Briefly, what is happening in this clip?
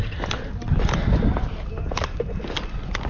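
Scuba gear clinking and clicking irregularly as a diver walks in full kit, with a low rumble underneath.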